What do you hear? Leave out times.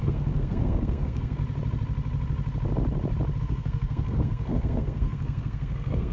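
2017 Kawasaki Z650's 649 cc parallel-twin engine idling steadily.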